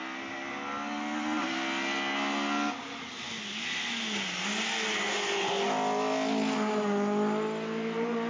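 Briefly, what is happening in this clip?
Racing car engines at full throttle, accelerating hard as each car passes one after another. The pitch climbs and drops again and again through a run of gear changes.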